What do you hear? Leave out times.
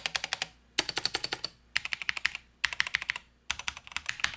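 Typing on a Razer BlackWidow TE mechanical keyboard fitted with Razer doubleshot PBT keycaps.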